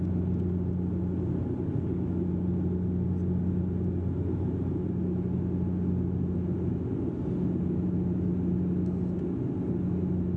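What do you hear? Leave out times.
Cabin noise of a Bombardier Dash 8 Q400 turboprop airliner in the climb, heard from a seat beside the wing.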